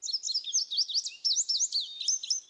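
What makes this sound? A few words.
songbird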